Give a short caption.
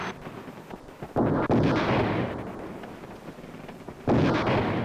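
Combat sounds of a live-fire infantry exercise: sustained rattling rifle and machine-gun fire. It is broken by four heavy blasts.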